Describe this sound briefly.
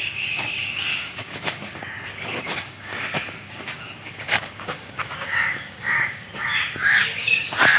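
Several songbirds chirping and calling in repeated bursts of short high notes, over a low steady outdoor background.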